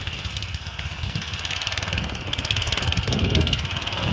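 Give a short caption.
Riding lawnmower's small engine running hard under load, a rapid, steady firing beat as it drives over rough ground.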